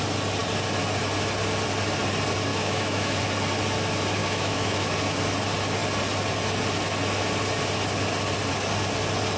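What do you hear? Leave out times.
Steady whooshing drone of a vacuum-forming setup: the vacuum drawing air through the hose under the frame to pull the plastic sheet down over the mould, with a heat gun blowing hot air onto the sheet to soften it.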